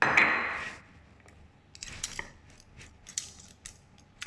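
Metal spoon and whisk scraping and clicking against a glass mixing bowl as soft butter is stirred into a wet dough mixture. There is a louder scrape about a quarter second in and another near the end, with lighter clicks between.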